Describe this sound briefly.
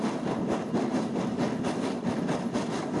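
Peckett 0-6-0 industrial steam locomotive working hard, heard from its footplate. Its exhaust beats come in a rapid, steady rhythm.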